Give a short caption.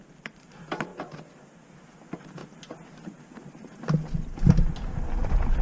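Trek Roscoe 6 hardtail mountain bike rolling down a dirt singletrack: tyres crackling over the dirt with scattered sharp clicks and small knocks.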